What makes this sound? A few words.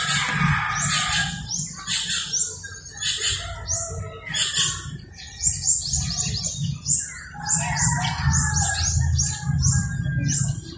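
birds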